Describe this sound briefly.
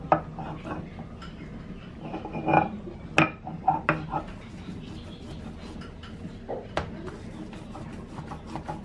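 Hands kneading masa dough on a stone metate, soft rubbing with a few dull knocks.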